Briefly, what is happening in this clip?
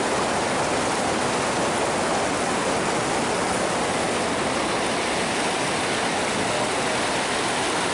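Fast mountain stream rushing over rocks and small cascades, a loud, steady roar of water.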